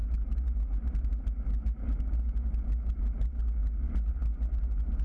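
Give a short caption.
Wind buffeting the microphone of a bicycle-mounted camera as it rides along a gravel path: a steady, loud low rumble, with the crunch and whir of tyres on gravel beneath it.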